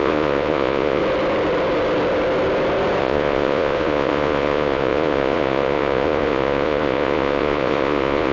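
DJI F550 hexacopter's brushless motors and propellers running steadily in flight, heard loud and close from a camera on the frame, with a dense rush of prop wash. The motor tones waver slightly and dip briefly near the end.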